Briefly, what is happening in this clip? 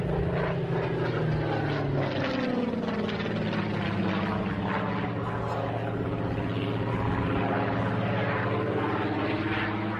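Single-engine piston propeller aircraft flying past.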